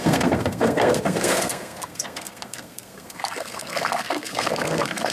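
Hooked rainbow trout splashing and thrashing at the surface beside the boat, in irregular bursts: a loud run of splashes about half a second in, a short lull, then more splashing near the end.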